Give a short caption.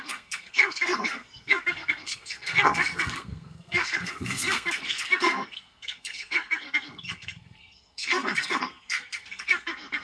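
Porcupines under attack by a leopard: irregular bursts of rattling, rasping noise and short harsh calls, the sound of raised quills being shaken as a warning, with brief lulls.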